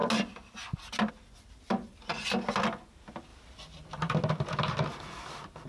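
Hollow plastic knocks and clunks as a used amalgam filter is placed into a plastic waste bucket, then a burst of scraping and clatter about three and a half seconds in as the bucket's plastic lid is fitted and pressed down onto the rim.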